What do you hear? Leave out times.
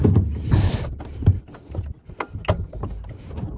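Light clicks, taps and scrapes of a screw being undone and a furnace igniter being worked loose from its sheet-metal mounting bracket.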